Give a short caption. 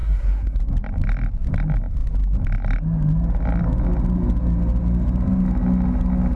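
Personal watercraft (jet ski) engine running under way at steady speed.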